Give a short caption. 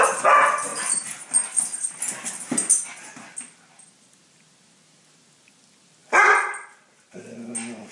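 Dogs barking in separate bursts with quiet gaps between.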